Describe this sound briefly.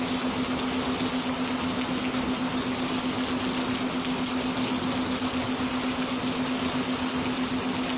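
Steady hiss of recorded gentle rain with a constant low pure tone, a binaural-beat tone, held underneath.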